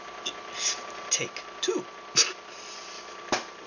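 Handling noise from a camera and tripod being picked up and set back up after being knocked over: scattered rustling and a few short low sounds, then two sharp clicks near the end.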